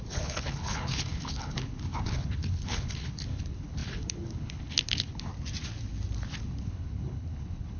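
Footsteps of a person and a dog on dry grass and dead plant debris: scattered crunching, rustling and crackling over a low steady rumble, thinning out near the end.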